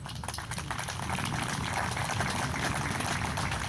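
Audience applauding, many hands clapping together, growing a little louder as it goes on.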